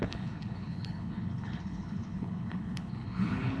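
A low steady background hum, broken by one sharp click about a quarter second in and a few fainter ticks later.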